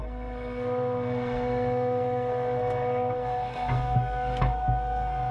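John Deere 200 excavator working, its diesel engine running under a steady, high hydraulic whine, with a sharp knock at the start and a few more knocks later on as the bucket and thumb handle brush.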